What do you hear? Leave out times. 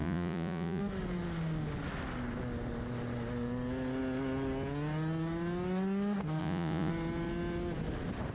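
Kart engine heard onboard at racing speed, its pitch climbing along each straight and dropping sharply as the driver lifts and brakes for the corners, about half a dozen rises and falls in turn.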